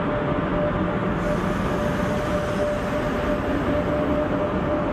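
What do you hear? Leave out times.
Class 103 electric locomotive hauling passenger coaches slowly into the platform, its running noise growing steadily louder as it approaches and passes close by, with a steady whine throughout.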